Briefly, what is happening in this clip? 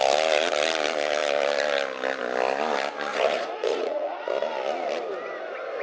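Off-road motorcycle engine revving hard on a steep climb.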